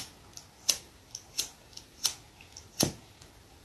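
Disposable cigarette lighter being struck again and again, about five sharp clicks roughly 0.7 s apart with fainter ticks between, as it is worked to light a cigarette.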